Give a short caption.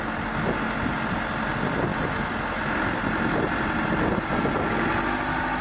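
John Deere 310D backhoe loader's diesel engine running while the loader and hoe hydraulics are worked, its pitch stepping up and down with the load.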